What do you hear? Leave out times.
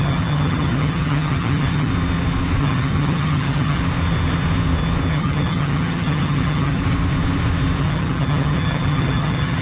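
Multirotor drone's brushless motors and propellers humming steadily in flight, picked up by a camera on the airframe, with a thin high whine and a rush of wind noise.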